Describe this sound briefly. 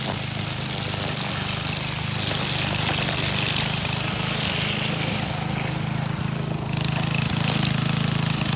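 Cub Cadet wheeled string trimmer running steadily under load as its spinning line cuts through tall grass and weeds. A hissing swish of cutting swells and fades several times as it pushes into thicker growth.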